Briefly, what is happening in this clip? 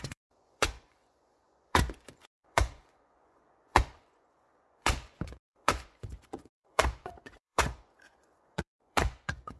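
Hatchet splitting firewood into kindling on a wooden chopping block.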